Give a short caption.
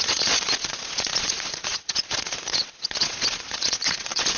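Thin plastic bag crinkling and rustling under the hands as empanada dough is folded inside it and its edges pressed.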